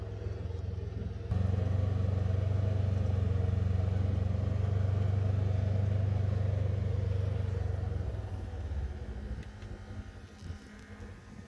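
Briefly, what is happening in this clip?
2020 Polaris Ranger UTV engine running steadily while the machine creeps along at low speed.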